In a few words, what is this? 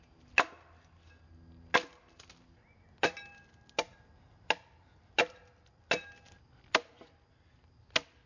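axe chopping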